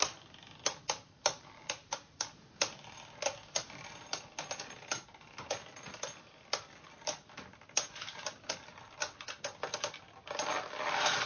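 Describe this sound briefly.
Two Beyblade spinning tops going round in a plastic stadium.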